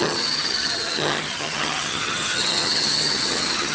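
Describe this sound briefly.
Electric whine of 21.5-turn brushless RC late model cars lapping a dirt oval.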